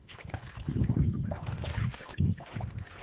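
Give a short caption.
Shallow seawater lapping and sloshing around rocks, with wind gusting on the microphone in uneven rumbles.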